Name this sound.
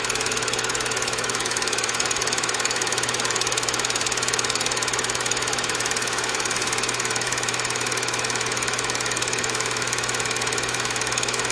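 film projector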